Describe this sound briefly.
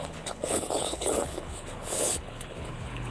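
Close-miked eating sounds: fingers scraping and gathering rice on a plate, wet chewing, and small crackles of handled leaves.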